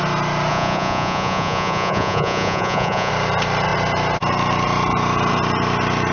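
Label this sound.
diesel railcar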